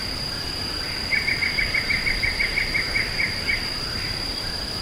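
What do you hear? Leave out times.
Outdoor animal chorus: a steady high-pitched whine under scattered short calls.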